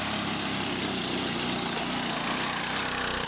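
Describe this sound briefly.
Quad bike (ATV) engines running and revving, their pitch rising and falling in long sweeps as a quad rides close by.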